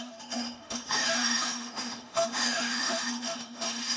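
Lathe machining the inside of a spinning truck brake drum: the cutting tool scrapes and rasps against the metal in uneven spells that break off briefly several times, over the steady hum of the lathe.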